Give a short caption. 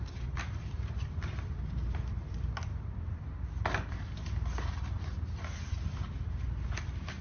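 A cardboard box blank being folded by hand: a run of short crackles and snaps as the creased flaps are bent up and pressed down.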